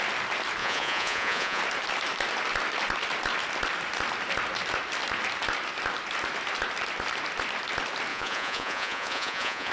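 Audience applauding: a steady, dense clatter of many hands clapping, with individual sharp claps standing out.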